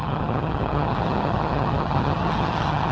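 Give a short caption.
Wind buffeting an action camera's microphone during a paraglider flight.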